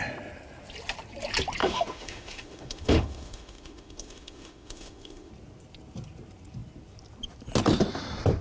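Water sloshing and dripping as live shiners are dipped out of a boat's bait well, with sharp knocks against the boat's fittings: a couple about one and a half seconds in, the loudest about two and a half seconds in, and a cluster near the end.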